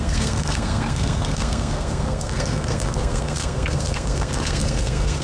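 Crisp nori sheets crackling and rustling in the hands as hand-rolled sushi (temaki) are wrapped: scattered small crackles and ticks over a steady low hum.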